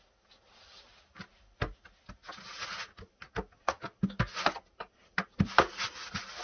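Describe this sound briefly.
Wet dyed gym chalk blocks being handled in a plastic tray: scattered taps and clicks.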